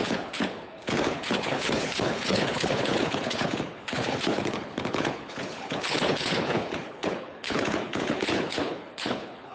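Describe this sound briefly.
Loud street commotion of a crowd with many sharp cracks and bangs.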